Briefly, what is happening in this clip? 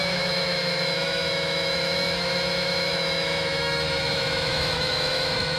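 Syma toy quadcopter's four small brushed motors and propellers buzzing in flight, heard up close through a camera mounted on the drone. It is a loud, steady whine of several tones that waver in pitch with throttle.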